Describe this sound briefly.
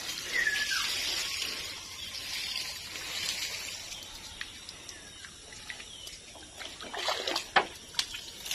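Water trickling in a shallow stream.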